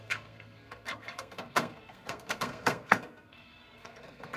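Irregular sharp metallic clicks and taps from a screwdriver and screws being started into the steel grease collection channel and body of a Char-Griller Gravity 980 charcoal smoker. About a dozen in the first three seconds, a short lull, then a few more near the end.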